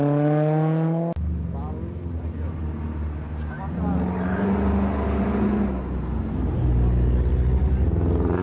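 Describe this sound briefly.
Car engines revving and accelerating through the bends, the pitch climbing as they pull away.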